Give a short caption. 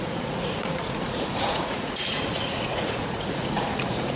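Close-up eating sounds of a person biting grilled chicken off a skewer and chewing.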